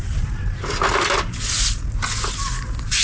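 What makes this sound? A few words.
rooster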